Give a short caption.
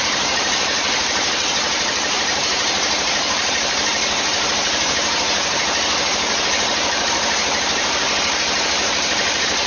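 Sawmill band saw cutting lengthwise through a dry log, a loud, steady sawing noise over the constant hum of the machine.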